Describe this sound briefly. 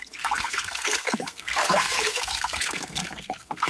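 A whole plucked and gutted chicken being swished and dunked in a tub of water, with splashing and water trickling and dripping off the bird as it is lifted.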